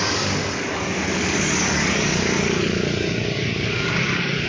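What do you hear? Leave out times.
Road traffic of motorcycles and scooters passing close by one after another, each engine swelling and fading as it goes past, with the odd car among them.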